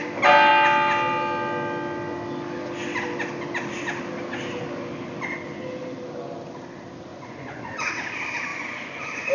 In the center of Saint-Martin-De-Ré, near the church.
From 0:00 mn to 2:30 mn, strictly nothing is happening and it's so peaceful (and also important to record it, even if there's nothing).
2:30 mn : bells are ringing nine.
After this, birds are excited. You can hear : Jackdaws, Common Wood Pigeons, European Turtle Doves, Common Swifts.
5:20 mn : bells are ringing again.
Beautiful and so so quiet.